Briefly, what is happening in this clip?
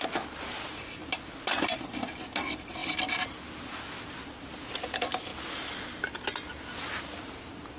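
Small metal camp-cooking gear being handled.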